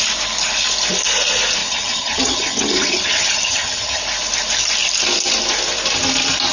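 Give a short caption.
Tap water running into a silicone ice cube tray held over a stainless steel sink, filling its cells and splashing.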